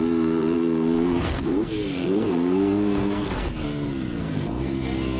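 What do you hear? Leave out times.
Yamaha YZ250F's four-stroke single-cylinder engine, heard from on the bike while it is ridden hard.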